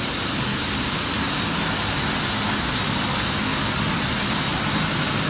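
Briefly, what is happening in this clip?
Bubble-film making machine running with a steady mechanical hum and hiss.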